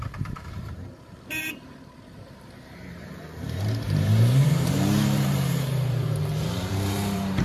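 An off-road 4x4's engine revving hard under load: the revs climb about three and a half seconds in and stay high, wavering. A short sharp blip about one and a half seconds in and a single knock near the end.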